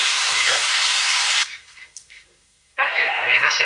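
A loud burst of hissing noise lasting about a second and a half, cutting off suddenly; after a short gap a voice starts near the end.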